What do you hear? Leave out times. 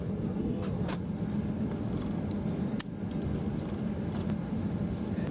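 Airliner cabin noise while taxiing: a steady engine and air hum heard from inside the cabin.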